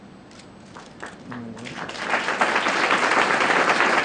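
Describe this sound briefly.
Audience applauding.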